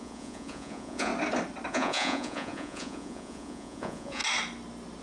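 Light knocks and clatters on a plastic high-chair tray as a toddler handles a birthday candle and the cake board: a cluster of taps between about one and two and a half seconds in, then one sharper knock near four and a half seconds.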